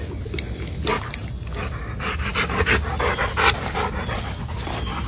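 A dog panting in quick, short breaths over a steady low hum.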